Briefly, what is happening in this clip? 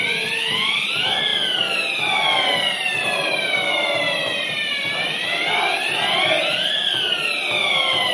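A wailing siren.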